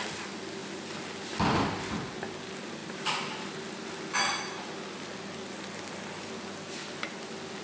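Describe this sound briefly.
Noodles and vegetables sizzling in a frying pan as they are stir-fried with a wooden spatula, with a few sharp knocks of the spatula against the pan.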